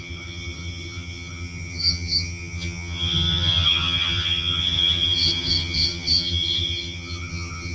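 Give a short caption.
Night insects singing.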